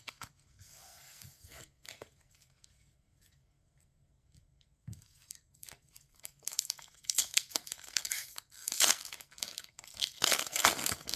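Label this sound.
foil wrapper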